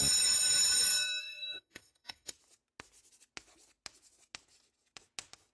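A bell rings once, loudly, and fades out over about a second and a half. Then chalk writes on a blackboard in short, irregular scratches and taps.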